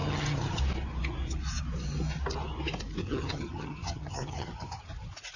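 People chewing fried cheese balls, with scattered small clicks of wooden chopsticks against steel plates.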